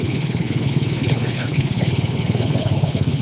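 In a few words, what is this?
engine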